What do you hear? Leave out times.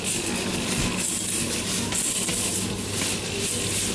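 Hands stirring a dry mix of puffed barley, puffed rice, oats, nuts and dried fruit in an enamel bowl: a dry rustling and rattling of grains against the bowl.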